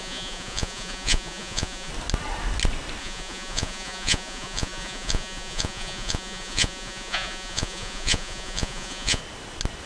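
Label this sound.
computer mouse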